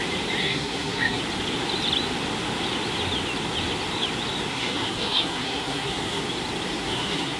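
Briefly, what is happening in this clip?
Outdoor ambience of scattered bird chirps and short whistles over a steady low background rumble.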